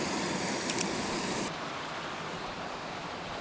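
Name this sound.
stream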